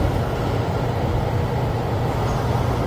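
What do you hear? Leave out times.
Semi truck's diesel engine running and road noise heard from inside the cab while driving on the highway: a steady low drone that swells and eases slightly with throttle.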